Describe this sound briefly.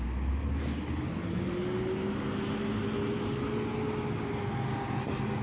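A motor engine over a low background rumble.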